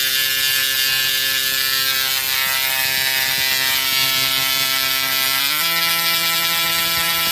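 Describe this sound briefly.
Tabletop Tesla coil firing its sparks at a plastic toy car.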